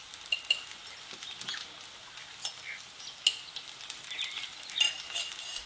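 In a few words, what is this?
frying pan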